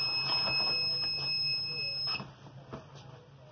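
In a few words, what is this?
heat press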